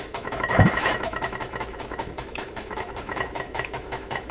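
A wire whisk beating egg yolks and clarified butter in a glass bowl over boiling water, its wires ticking against the glass in quick, even strokes, about seven a second. This is hollandaise sauce being whisked so that it comes together without splitting.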